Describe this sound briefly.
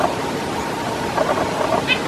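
Male red-breasted nuthatch calling to the female.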